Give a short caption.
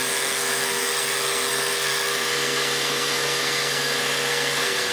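Table saw with a 3/8-inch dado stack spinning up and running steadily.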